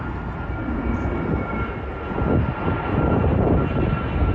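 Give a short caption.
Twin-engine jet airliner climbing out after takeoff: a continuous rough rumble of jet engines heard from a distance, swelling and fading.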